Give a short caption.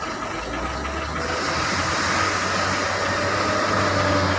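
Caterpillar 966 wheel loader's diesel engine running while the machine lowers its empty bucket and pulls back from a lorry after loading stone chips, with a steady whine throughout.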